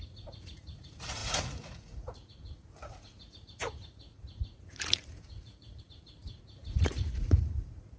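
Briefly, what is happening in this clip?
Grey go-away-bird bathing in a shallow bird bath: a series of short splashes and wing flutters in the water.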